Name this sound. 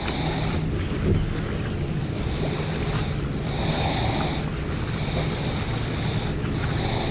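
breathing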